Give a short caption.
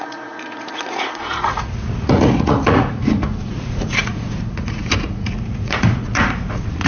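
Small plastic and metal clicks and taps of a smartphone being reassembled: the plastic midframe pressed into place and tiny screws driven with a precision screwdriver.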